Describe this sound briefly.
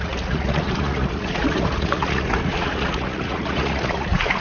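Wind on the microphone and river water lapping against the shoreline rocks.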